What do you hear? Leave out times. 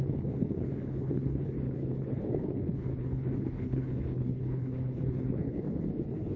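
Vintage stand-up jet ski's two-stroke engine running steadily under way, over the rush of water.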